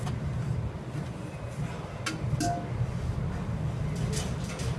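Large metal catering tins knocking against each other and the wire roll cage as they are lifted out: two sharp metallic clinks close together about two and a half seconds in, the second ringing briefly, over a steady low hum.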